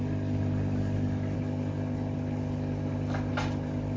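Aquarium pump humming steadily, with two faint clicks about three and a half seconds in.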